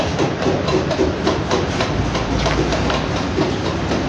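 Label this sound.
ticking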